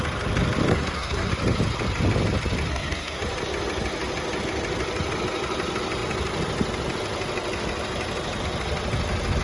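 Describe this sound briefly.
A 1995 Honda CR-V's B20B 2.0-litre four-cylinder engine idling steadily, heard with the hood open.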